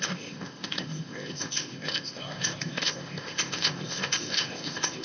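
Hand ratchet wrench clicking in quick, uneven runs as a bolt is turned under a riding lawnmower.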